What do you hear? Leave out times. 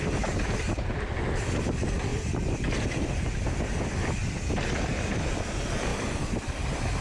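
Wind buffeting the microphone and the rumble and rattle of a mountain bike riding fast down a bike-park trail, loud and steady throughout.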